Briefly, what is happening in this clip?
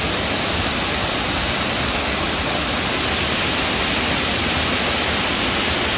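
Tall waterfall pouring down a rock face into a pool: a loud, steady rushing of falling and splashing water.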